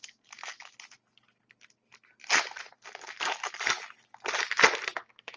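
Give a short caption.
Plastic wrapper of a trading card pack crinkling and tearing as it is ripped open by hand, in several irregular bursts.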